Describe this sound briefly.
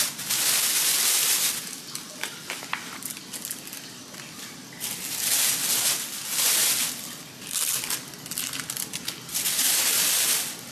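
Thin plastic crinkling in repeated bursts: the film wrappers being peeled off imitation crab sticks and the plastic bag being handled as the sticks go in to be coated with frying mix.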